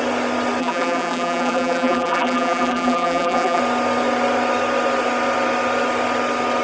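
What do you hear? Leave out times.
Hair dryer on a hose running.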